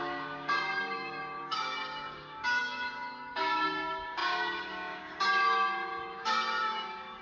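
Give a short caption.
A peal of several church bells rung from a stone bell tower.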